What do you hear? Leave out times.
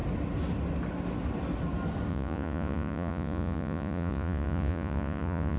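New York City Subway J train running along elevated track, heard from inside the car: a steady rumble of wheels and running gear with scattered sharp clicks.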